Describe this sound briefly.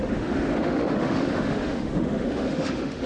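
Wind buffeting an action camera's microphone at speed, mixed with the scrape of a board sliding over packed, tracked snow.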